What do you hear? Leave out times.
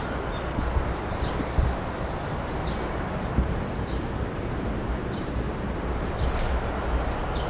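Insects shrilling in one steady high tone.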